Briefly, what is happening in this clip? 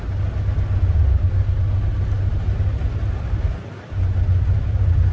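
Engine and road rumble of a lowered Tofaş, heard from inside the cabin while it drives.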